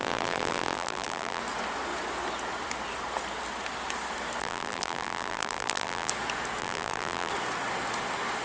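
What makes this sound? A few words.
rain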